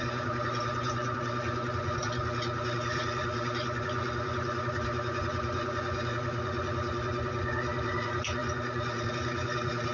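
Steady machine hum with several even tones, under faint handling ticks. Near the end come two sharp clicks from the plastic packaging and metal instruments being handled.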